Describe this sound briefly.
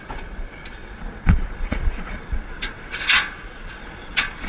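Scattered light metal clicks and knocks from hands and gear touching the steel ladder and railings of a tower crane.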